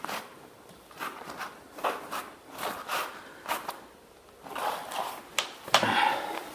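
Work gloves and a heated PVC pipe rustling and scraping against a concrete floor as the pipe is pressed flat and shifted, with scattered light clicks. The handling noise grows louder about four seconds in as the pipe is lifted and moved.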